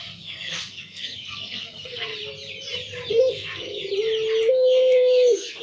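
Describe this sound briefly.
A puter pelung, a domestic ring dove bred in Indonesia for its long coo, cooing over and over.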